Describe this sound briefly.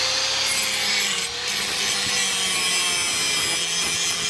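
Electric angle grinder with an abrasive disc grinding the edge of a steel knife blade, its whine wavering in pitch as the disc is pressed on and eased off.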